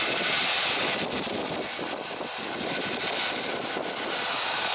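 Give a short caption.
Ryanair Boeing 737-800's jet engines at takeoff power as it lifts off.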